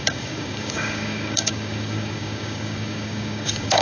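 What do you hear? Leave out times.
Small sharp clicks and ticks as bare copper wire ends are handled and twisted together by hand, a handful in all.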